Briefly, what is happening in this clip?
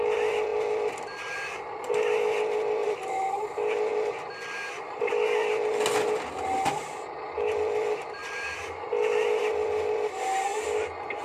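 Small electric motors and gearboxes of RC construction models whining in short, irregular bursts as the controls are worked.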